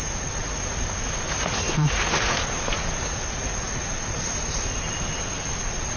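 Steady, unbroken high-pitched drone of insects such as crickets or cicadas.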